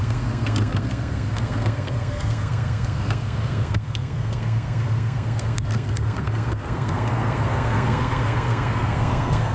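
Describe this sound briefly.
Steady wind rushing and rumbling over the bike-mounted camera's microphone while cycling along at speed, mixed with road noise.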